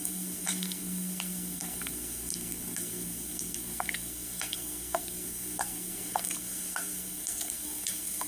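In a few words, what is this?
clicks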